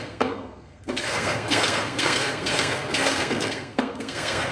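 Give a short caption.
Power loom running.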